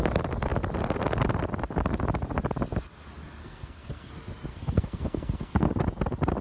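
Wind buffeting a phone microphone held out of an open window of a moving car: a loud, gusty rush that eases about three seconds in and picks up again about two seconds later.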